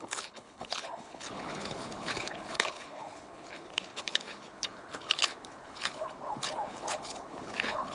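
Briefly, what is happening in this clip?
Raw white cabbage being bitten and chewed, a string of crisp crunches, with cabbage leaves being torn apart by hand.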